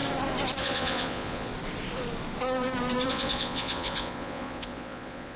Bees on the grass on early morning.
belo-horizonte, forest, field-recording, countryside, morning, bird, brazil, bees, brasil, tangara